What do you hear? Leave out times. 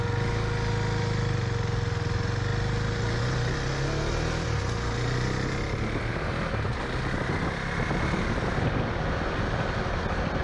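A KTM 390 Duke's single-cylinder engine running under way on a new bike still being run in.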